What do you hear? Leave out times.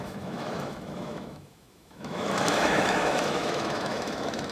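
Wheels of a Lionel 21-inch passenger car rolling along model railroad track as the car is pushed by hand.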